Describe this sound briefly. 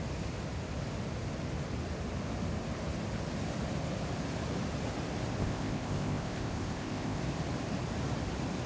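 Fast mountain-stream whitewater rapids rushing over boulders: a steady, even, full rushing noise of turbulent water.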